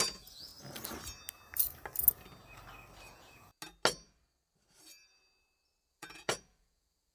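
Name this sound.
steel dishes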